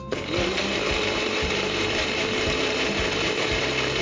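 Electric blender (a countertop mixer-grinder with a tall jar) spinning up about half a second in and then running steadily. It is grinding boiled dried red chillies with garlic and whole spices into a wet chilli paste.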